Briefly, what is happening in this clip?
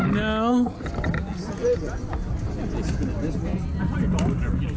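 Indistinct voices of people talking close by, over a steady low rumble of wind on the microphone, with scattered sharp pops of pickleball paddles hitting the ball.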